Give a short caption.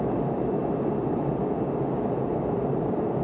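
Steady cabin noise of a McDonnell Douglas MD-80 in flight: the drone of its two rear-mounted Pratt & Whitney JT8D turbofans heard through the fuselage.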